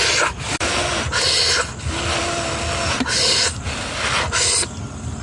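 A person eating, with a series of short, hard breaths through the mouth, blowing out and sucking in air about once a second, and a short hummed "mmm" near the middle.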